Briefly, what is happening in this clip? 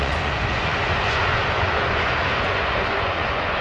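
Jet engine noise from a British Airways Airbus A380-800's four Rolls-Royce Trent 900 turbofans as the airliner moves past on the ground. The rushing noise fades steadily as the aircraft draws away.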